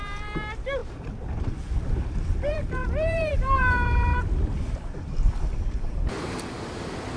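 Heavy low rumble of wind on the microphone and water under a boat on open water, with a person's high, drawn-out vocal calls twice over it. The rumble cuts off abruptly about six and a half seconds in, leaving a quieter hiss and a single click.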